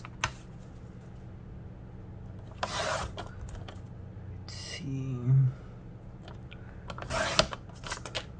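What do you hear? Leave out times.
Scissors cutting paper prints.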